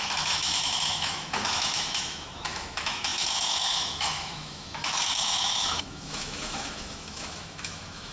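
Power drill run in four short bursts of about a second each, driving fasteners into a sliding patio door frame, then left off near the end.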